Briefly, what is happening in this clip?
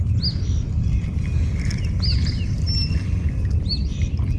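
Outdoor ambience by a pond: a steady low rumble of wind on the microphone.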